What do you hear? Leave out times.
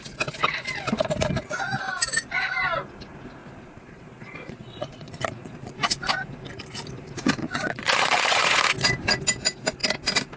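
Kitchen handling sounds while an iced mango coffee drink is made: scattered clicks and knocks of a spoon, mango pieces and a plastic shaker cup.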